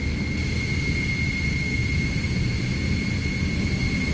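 Jet airliner engines running steadily: a low rumble under a high, even whine.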